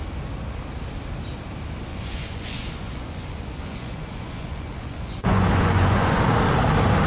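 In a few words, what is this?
insects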